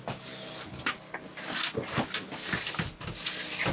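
Wooden slatted bed slide-out being handled, giving about half a dozen separate knocks and clunks of wood.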